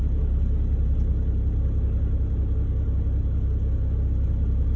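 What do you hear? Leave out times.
Diesel engine running at a steady idle, heard as a low rumble from inside a log truck's cab during loading.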